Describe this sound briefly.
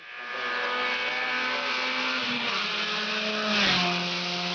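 Rally car engine at high revs coming past.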